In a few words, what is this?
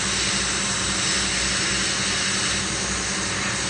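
gas torch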